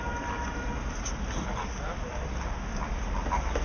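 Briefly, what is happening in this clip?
A flock of flamingos honking and gabbling in goose-like calls.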